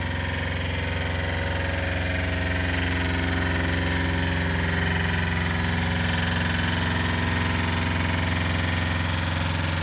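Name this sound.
diesel engine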